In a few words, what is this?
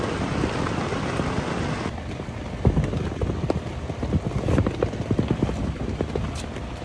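rain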